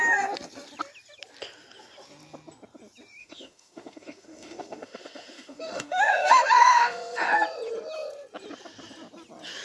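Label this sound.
rooster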